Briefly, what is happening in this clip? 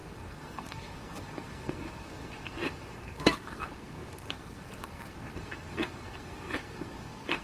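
Metal fork clinking and scraping against a ceramic bowl while eating, over a run of small crackly clicks from chewing.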